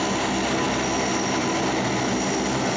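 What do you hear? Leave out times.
Propeller aircraft engines running steadily and loudly: a low drone from the propellers with a steady high whine over it.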